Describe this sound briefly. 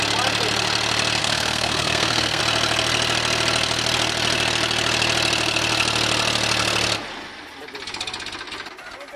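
Powertrac 434 DS diesel tractor engine running hard under load, pulling a loaded double-axle dumper trailer up out of loose sand.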